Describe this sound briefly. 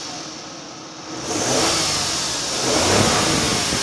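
Suzuki Grand Vitara engine running with its accessory belt and A/C compressor turning.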